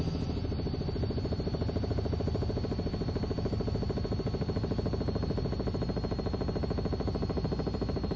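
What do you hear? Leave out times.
Helicopter turbine and rotor heard from inside the cabin: a steady high whine that sinks slightly in pitch over the stretch, over a low pulsing rotor beat.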